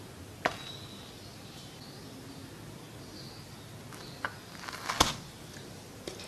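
A small aluminium lid set onto a miniature metal pot, a single light clink with a brief ring about half a second in. A few soft taps and knocks follow near the end as the tiny stove is handled.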